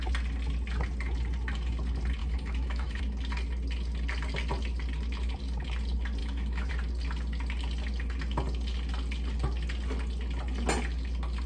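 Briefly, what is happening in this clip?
Milkfish frying in hot oil in a covered pan: a steady hiss dotted with many small crackles and pops of spattering oil.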